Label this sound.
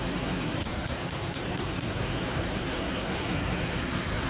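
frying food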